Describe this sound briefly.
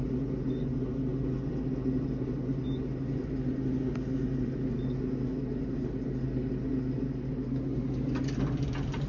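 Passenger elevator car in motion: a steady low hum and rumble throughout the ride, with a few faint clicks.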